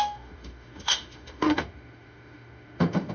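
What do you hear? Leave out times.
Glass jars with metal screw lids being lifted off a plastic refrigerator door shelf and set down, with irregular clinks and knocks.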